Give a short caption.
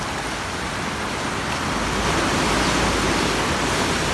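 Ocean surf breaking and washing into a shallow rocky tide pool.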